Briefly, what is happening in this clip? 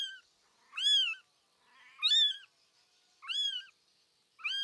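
Newborn kitten, its eyes barely open, mewing over and over.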